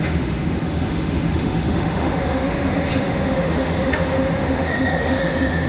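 Steady low rumble of a ferry's engine and hull running while berthed at the pier. A faint high whine comes in about two thirds of the way through and slowly falls in pitch.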